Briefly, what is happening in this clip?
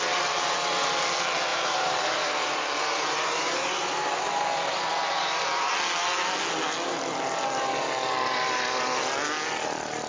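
1600cc off-road race buggies' engines running hard around the dirt track, their notes rising and falling as the cars accelerate and back off.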